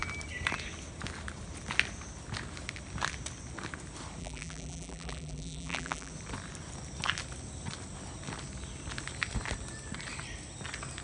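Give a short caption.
Footsteps of a person and a dog walking on a paved path: a quiet, uneven run of light steps and small clicks.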